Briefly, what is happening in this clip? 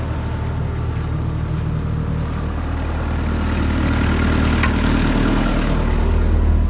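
Timan Tool-Trac 245 compact tool carrier's engine idling steadily.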